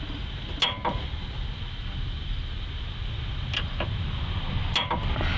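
Click-type torque wrench giving several sharp clicks, some in close pairs, as it breaks at its set torque of 76 ft-lb on a subframe bolt.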